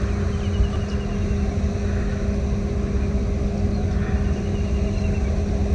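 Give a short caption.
Low, steady rumble of a distant Boeing 747 freighter's four jet engines on final approach, slowly growing louder.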